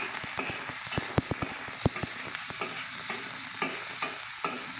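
Minced garlic sizzling in hot oil in a wok while a metal spatula stirs it, scraping and clicking against the pan, with a quick run of clicks about a second in. The garlic is being sautéed until fragrant.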